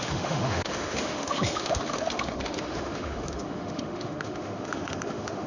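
Water pouring and dripping off a large rainbow trout lifted out of shallow river water: scattered sharp drips over a steady wash of water.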